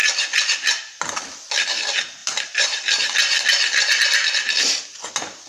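A spoon stirring and scraping scrambled egg around a metal kadai, with rapid clinks and scrapes of the spoon against the pan, pausing briefly about a second in and again near the end.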